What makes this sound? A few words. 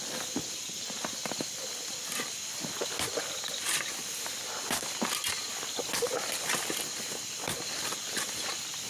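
digging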